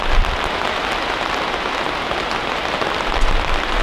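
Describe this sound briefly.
Heavy rain falling and pattering steadily, with surges of low rumble now and then.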